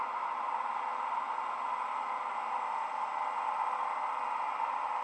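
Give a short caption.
Leo Soundlab DCC sound decoder playing an ÖBB class 1144 electric locomotive's standing sound through the Piko model's bass-enhanced speaker: a steady hissing hum with a few faint steady tones in it.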